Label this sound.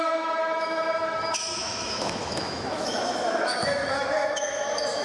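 buzzer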